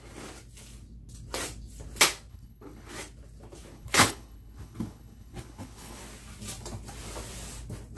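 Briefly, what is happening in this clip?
Cardboard box being opened by hand: packing tape cut and pulled and the flaps bent back, giving scattered sharp crackles, rustles and knocks of cardboard.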